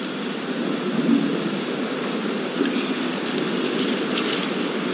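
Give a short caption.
Steady low room noise of a large meeting hall with a seated audience, an even rumble without distinct words or sharp sounds.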